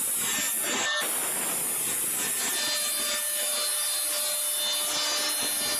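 CNC router spindle cutting a groove into fibreboard, a steady high-pitched hiss of the cutter with a brief dip about a second in. A faint steady tone joins about three seconds in.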